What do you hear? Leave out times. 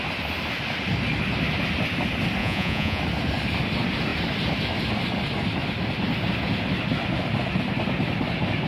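Freight train wagons rolling past, their wheels clattering steadily over the rail joints with a continuous rumble and faint high ringing tones.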